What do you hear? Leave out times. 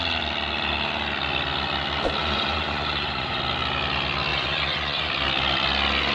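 Belarus tractor diesel engines running hard under heavy load, pulling a loaded sugarcane trolley, with a steady low pulsing throb.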